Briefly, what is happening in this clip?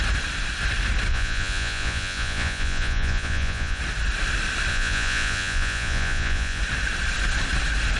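Wind buffeting the microphone aboard a schooner under sail: a steady low rumble with a steady hiss higher up.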